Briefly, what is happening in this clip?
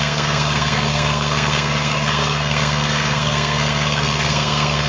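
A 4-inch sand dredging pump set running with a steady, unchanging drone, while sand-and-water slurry gushes from the discharge pipe and splashes into a pool.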